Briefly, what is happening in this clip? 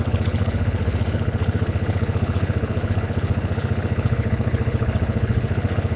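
Engine of a small farm utility vehicle running while it drives over rough pasture.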